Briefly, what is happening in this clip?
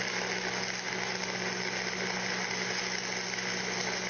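A 7014 stick electrode burning on AC from a Lincoln Electric buzzbox transformer welder turned down to 100 amps.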